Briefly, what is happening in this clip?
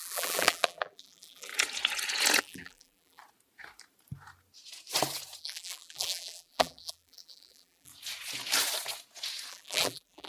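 Close-up food-handling sounds of soft, sticky mochi dough being worked by gloved hands: irregular squishing and tearing bursts as the dough is pulled apart, cut and wrapped.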